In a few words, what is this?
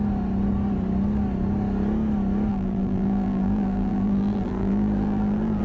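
ATV engine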